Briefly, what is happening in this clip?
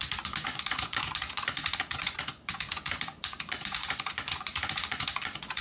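Typing on a Redragon Mitra K551 mechanical keyboard fitted with its original Outemu Blue clicky switches: a dense, fast stream of sharp key clicks, broken by a few brief pauses.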